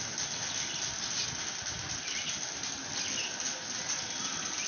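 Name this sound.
bird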